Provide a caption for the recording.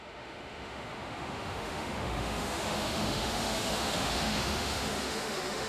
Soundscapes > Urban
Bus driving by recorded on an iPhone in an urban area.